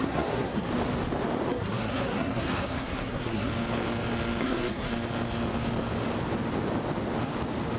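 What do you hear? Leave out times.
BMW F800GS parallel-twin engine running at a steady highway cruise, its note holding even with slight shifts in pitch a few times, under a constant rush of wind.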